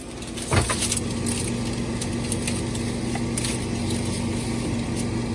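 A knock about a second in, then a steady hum from the open refrigerator-freezer, with faint clicks and scrapes as a foil-covered ice cube tray is pushed onto its wire shelf.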